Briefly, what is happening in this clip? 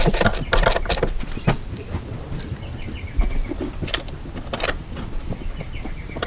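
Hand tools clicking and clinking on metal in short runs of rapid clicks, as the bolts holding the clutch cable firewall adjuster flange are driven in.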